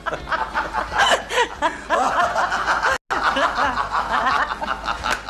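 Several people laughing and snickering, broken by a moment of silence about halfway through.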